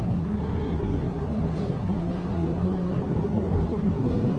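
Steady low rumble of road and engine noise inside a car's cabin while it drives along a mountain highway.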